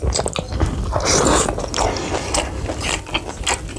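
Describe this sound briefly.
Close-miked eating: irregular biting, crunching and chewing with wet mouth sounds as a man eats bhatura (fried bread) and momos.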